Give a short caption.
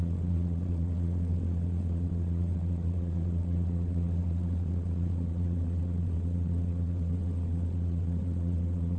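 Cessna Caravan's single PT6A turboprop engine and propeller running at a steady setting: a loud, even, low drone.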